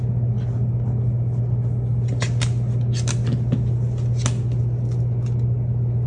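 Scattered sharp clicks and taps as a Moluccan cockatoo moves about on a hardwood floor and handles a large plush toy, over a steady low hum.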